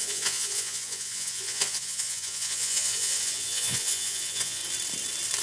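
Potato patties (aloo tikki) sizzling steadily in desi ghee on an iron tawa. A few sharp clicks come from a metal spatula and fork on the pan as the patties are turned and moved.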